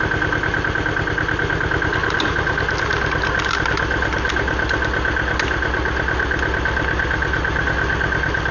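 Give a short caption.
Tractor engine running steadily, driving a PTO screw-cone log splitter, with a steady high whine over the rumble.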